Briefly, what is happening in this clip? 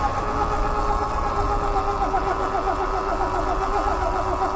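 Electric bike motor whining under way.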